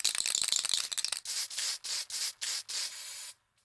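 Aerosol spray-paint can shaken hard, its mixing ball rattling quickly for about a second and a half, then sprayed in five short hissing bursts.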